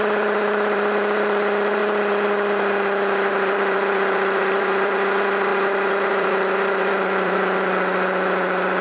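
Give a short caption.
Chicago Electric 18-volt cordless 1/2-inch hammer drill running non-stop under load, boring a masonry bit into a concrete block. Its motor whine slowly sags in pitch.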